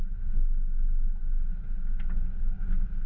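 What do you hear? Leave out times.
Pickup truck driving slowly on a rough dirt track while towing an off-road camper trailer: a steady low rumble of engine and tyres, with a steady whine above it and scattered short knocks and rattles from the bumpy ground.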